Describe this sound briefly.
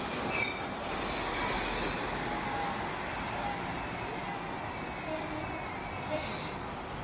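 Breda light-rail tram approaching slowly on street track, with faint high wheel squeal now and then, over the steady noise of road traffic passing close by.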